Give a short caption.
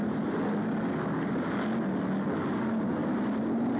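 Several BriSCA F1 stock cars' V8 engines running hard in a race, the engine note rising and falling as the cars accelerate and lift off round the oval.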